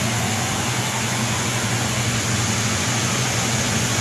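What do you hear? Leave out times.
Bao Yuan Tong CNC laser cutting machine running mid-cut: a steady fan-like whoosh with a low hum, as the machine's blowers run while the head cuts.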